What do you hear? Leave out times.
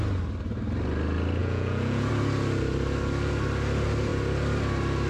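ATV engine running under throttle on a muddy track, its revs rising and falling with the terrain.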